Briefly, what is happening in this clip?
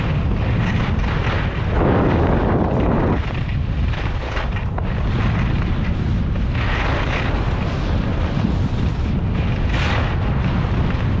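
Wind buffeting the action camera's microphone at downhill skiing speed, about 45 km/h, as a loud, steady low rumble.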